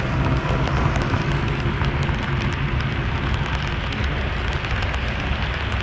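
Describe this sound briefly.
HO scale model train running on the track.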